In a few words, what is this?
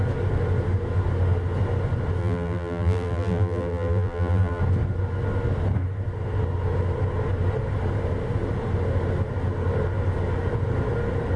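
train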